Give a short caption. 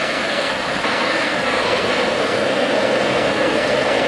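John Deere 8RX 370 four-track tractor driving on gravel: its engine and rubber tracks rolling over the bogie wheels give a steady rumble and whine.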